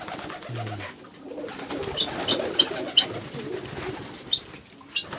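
Domestic pigeons cooing in their loft, with runs of short high chirps about two seconds in and again near the end.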